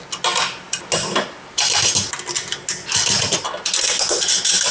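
Sheet-steel stand legs and rails clinking and rattling against each other as they are hooked together by their square slots and handled: several quick clusters of sharp metal clicks and knocks.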